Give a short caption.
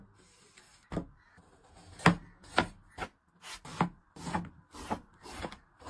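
Snack packets and snacks being handled: clusters of sharp clicks and crinkly crackles with short pauses between.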